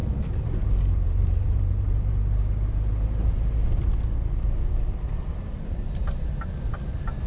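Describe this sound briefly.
Scania truck's diesel engine heard from inside the cab, pulling away and picking up speed.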